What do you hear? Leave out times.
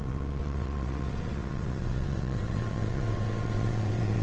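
Diesel freight locomotives running at a rail yard.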